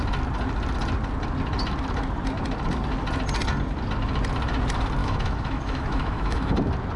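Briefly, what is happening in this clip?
Steady wind rush and rolling noise on a bicycle-mounted action camera's microphone while riding a rusty bike, with scattered small clicks and rattles.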